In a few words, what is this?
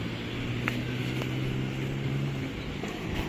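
motor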